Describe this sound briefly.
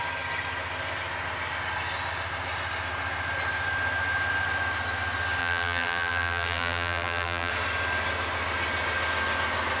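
Norfolk Southern freight train approaching and passing behind its diesel locomotive: a steady low rumble that slowly grows louder, with a thin, steady high-pitched tone over it.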